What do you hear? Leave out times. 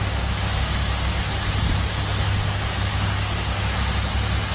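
Motorboat under way: a steady engine drone under the rush of wind and water.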